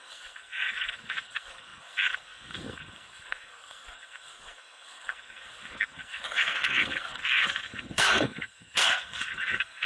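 Footsteps brushing through tall dry grass, then two shotgun shots less than a second apart near the end, fired at a flushed rooster pheasant.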